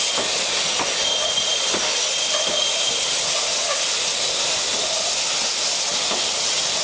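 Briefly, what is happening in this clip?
Steam hiss and running noise from GWR King class steam locomotive 6023 King Edward II, heard from the coach right behind it as the train moves slowly. A thin, high squeal comes and goes several times.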